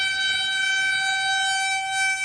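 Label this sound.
train horn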